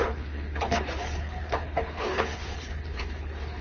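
Short, irregular scraping strokes of a small hand-held tool rubbed along a riveted seam of bare aluminum aircraft skin, over a steady low hum.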